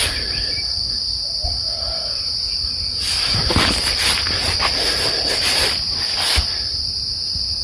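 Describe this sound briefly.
Insects keeping up a steady, high-pitched trill.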